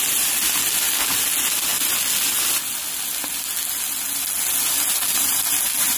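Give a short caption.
Lion's mane mushroom slices sizzling steadily as they fry in a nonstick pan.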